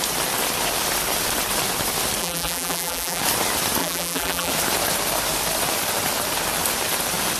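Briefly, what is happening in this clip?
Heavy rain falling steadily on the street and pavement: a dense, even hiss that holds for the whole stretch.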